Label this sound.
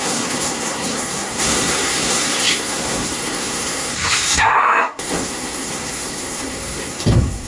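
shower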